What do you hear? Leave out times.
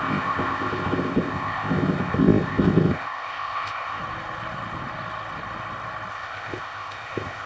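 Kubota M6040SU tractor's diesel engine running steadily under load while pulling a disc plough through dry soil.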